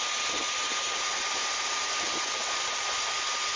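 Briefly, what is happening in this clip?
Parkside heat gun running, its fan blowing a steady hiss with a thin whine in it, heating the plastic bumper to melt and smooth the filler over small holes.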